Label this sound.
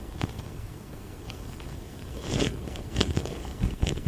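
makeup sponge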